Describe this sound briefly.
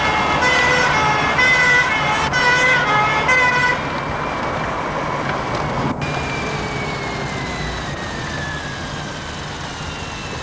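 Fire engine's two-tone siren sounding, switching back and forth between two pitches over the engine's rumble.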